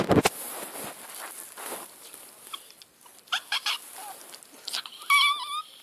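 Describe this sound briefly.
Small pinscher dog giving several short high whines and squeaks, one of them wavering.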